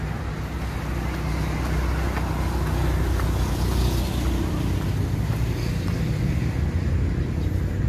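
Steady rumble of road traffic, swelling briefly about three and a half seconds in as a vehicle passes.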